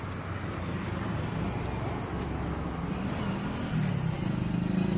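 Road traffic passing close by, with a vehicle engine getting louder and rising slightly in pitch near the end.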